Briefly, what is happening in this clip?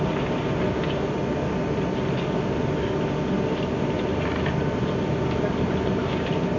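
Running noise heard inside a moving passenger train: a steady low rumble from the wheels on the rails, with a thin steady hum and occasional faint clicks and rattles.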